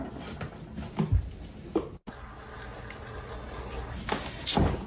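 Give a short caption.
Water from a kitchen tap running and splashing onto a plate of food, with several knocks and clatters.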